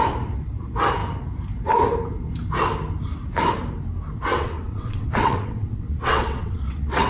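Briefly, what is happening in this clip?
A person exercising and breathing hard.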